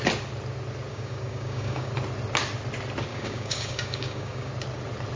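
A steady low hum with three sharp clicks, about 2.6 s and 3.5 s in and one at the very start, from utensils touching the frying pan of sautéing vegetables.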